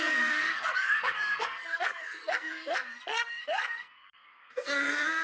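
Someone laughing in short rising bursts, about three a second, breaking off about four seconds in and starting again near the end.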